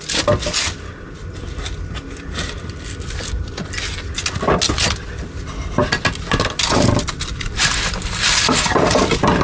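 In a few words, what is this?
lumber handling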